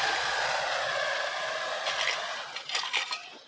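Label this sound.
vehicle, rake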